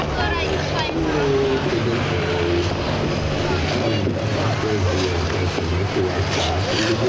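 Many children's high voices chattering and calling out, over a steady low machine drone.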